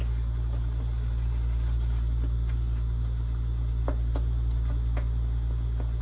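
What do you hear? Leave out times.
Metal spoon stirring ground beef in a small pot, with scattered light scrapes and clinks against the pot, over a steady low rumble.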